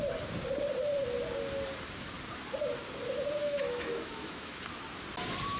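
A pigeon cooing: two drawn-out coos, each ending in a falling note. Near the end the background switches abruptly to a louder hiss.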